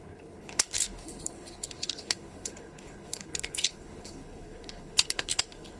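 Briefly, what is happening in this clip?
Small clicks and taps of the plastic shell and internal parts of a ROCCAT Kain 202 mouse being handled and pried apart with small tools, scattered sharp ticks over a faint steady hum.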